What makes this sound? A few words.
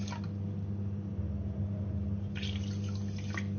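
pouring water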